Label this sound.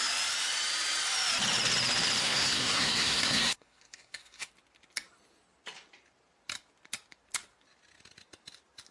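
power tool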